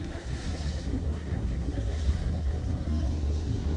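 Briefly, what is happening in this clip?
Wind buffeting the microphone over the steady low rumble of a sportfishing boat at sea, with the wash of water along the hull.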